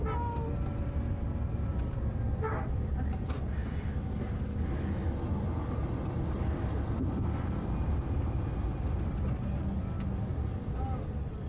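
Tour bus engine and road noise heard from inside the cabin: a steady low rumble as the bus drives through city streets, with a few brief passenger voices over it.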